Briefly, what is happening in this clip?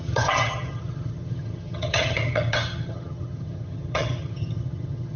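Metal spoon clinking and scraping against a metal mini muffin tin as crumbly cauliflower mixture is packed into the cups. There are a few short clinks.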